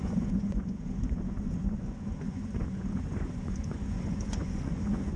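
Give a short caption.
Steady wind rumble buffeting a bike-mounted camera's microphone at road-racing speed, with tyre and road noise from the bicycle and the pack around it.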